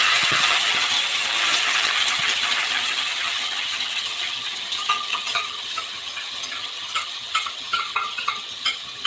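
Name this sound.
frying onion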